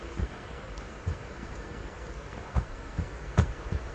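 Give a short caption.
Computer mouse and keyboard clicks: about a dozen short, sharp clicks at irregular intervals, over a low steady hum.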